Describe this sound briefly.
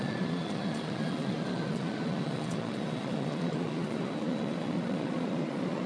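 Steady airliner cockpit noise on final approach: a dense rush of airflow and engine noise, with thin engine whines that drift slowly up and down in pitch.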